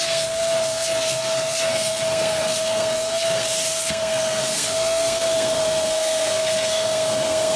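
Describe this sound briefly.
Vacuum cleaner running with a steady high whine over a rush of suction air that surges again and again.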